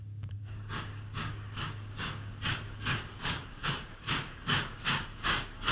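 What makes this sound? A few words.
steam locomotive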